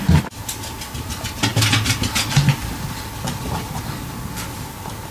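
Soft thumps and light clicking of small pets moving about a cardboard box: a cat climbing into the box and Chihuahuas stepping around it. Two dull thumps, one just under half a second in and one about two and a half seconds in, with a scatter of faint ticks between them.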